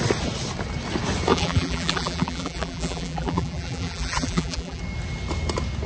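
Scattered knocks and rustling of cardboard boxes and trash being shifted around in a dumpster, over a steady low rumble.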